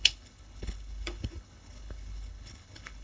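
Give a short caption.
Scattered light clicks, taps and crinkles of adhesive tape being peeled and repositioned on a TV panel by hand, over a low hum.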